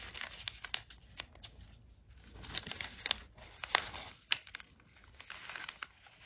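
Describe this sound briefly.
Origami paper rustling and crinkling as hands slot folded units of a paper star into one another and press them flat. It comes as irregular rustles with many small sharp ticks.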